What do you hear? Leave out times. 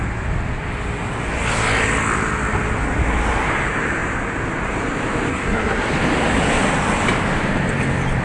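Road traffic passing on a bridge.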